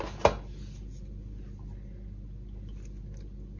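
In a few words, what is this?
power drill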